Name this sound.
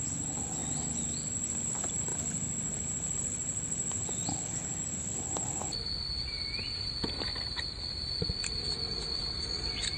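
insect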